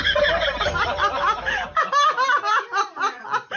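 People laughing in quick, high-pitched bursts. A low hum underneath stops about one and a half seconds in.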